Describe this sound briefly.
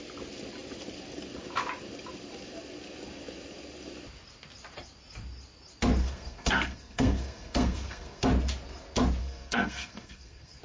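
Machete blade chopping a hard red root on a wooden cutting board.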